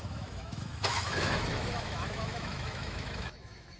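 A lorry engine running close by, with a loud rushing rise about a second in. It cuts off abruptly about three and a half seconds in.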